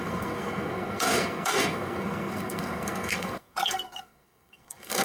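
Two sharp knocks half a second apart, with a lighter click later, as kitchen things are handled at a counter, over a steady hiss. The sound then cuts out abruptly.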